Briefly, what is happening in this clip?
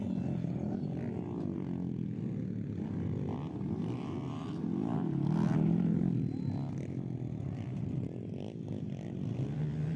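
Several underbone motocross motorcycles racing, their engines revving up and down over one another as they pass and take the jumps.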